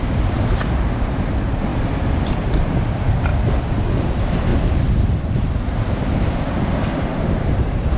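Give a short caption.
Strong wind buffeting the microphone, a steady low rumbling noise with no break.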